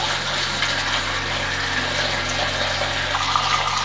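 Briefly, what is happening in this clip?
Water poured steadily from a container into a glass aquarium tank, splashing onto rockwork and the glass bottom; a steady rushing pour that starts suddenly.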